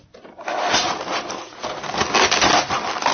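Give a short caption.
A cardboard figure box being handled and opened.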